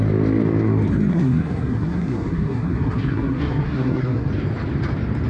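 An emergency-vehicle siren wailing, its pitch rising and falling quickly and repeatedly, over steady road-traffic noise.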